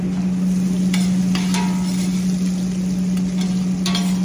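Soya pieces frying in oil in a stainless-steel pot, stirred with a metal spoon that scrapes and clinks against the pot a few times. A steady low hum runs underneath.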